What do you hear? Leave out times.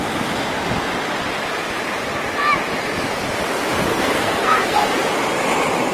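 Ocean surf breaking and washing up a sandy beach, a steady rushing roar, with some wind buffeting the microphone.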